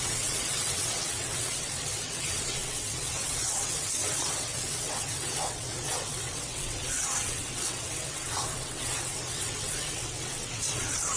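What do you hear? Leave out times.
Spiced onion-tomato masala cooking in a steel kadai with a steady sizzling hiss.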